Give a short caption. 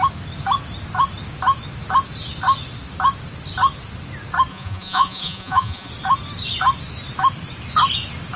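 White-breasted waterhen (ruak-ruak) calling.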